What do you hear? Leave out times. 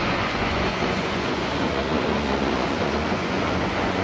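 Fire truck's diesel engine running as it drives slowly out of the station and past.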